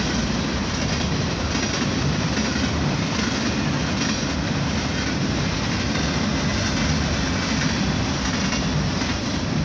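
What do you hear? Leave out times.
Long mixed freight train's cars (boxcars, tank cars, covered hoppers) rolling past close by. The steel wheels make a loud, steady noise on the rail, heaviest in the low range, with light regular clicks.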